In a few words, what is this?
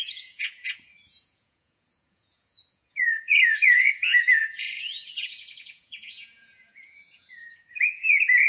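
songbird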